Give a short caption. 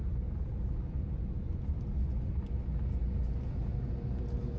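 Automatic tunnel car wash equipment running.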